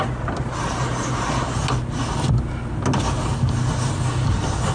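Manual window crank on a Toyota Corolla door being turned, its regulator winding the glass, with a handful of sharp clicks and knocks spread through, over a steady low hum.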